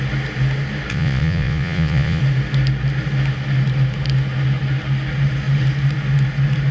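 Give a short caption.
HÉV suburban electric train running, heard from the driver's cab: a steady low hum from the drive over wheel-on-rail rumble, with scattered sharp clicks.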